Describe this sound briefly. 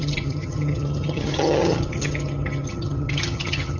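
Cooking oil heating in a frying pan, crackling faintly with scattered small pops and ticks.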